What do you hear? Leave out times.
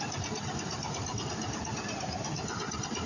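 Kartar Crop Cruiser combine harvester running while it cuts a standing crop.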